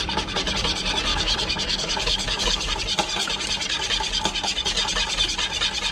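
Metal wire whisk beating eggs in a bowl, its wires scraping and rattling against the bowl in fast, even strokes.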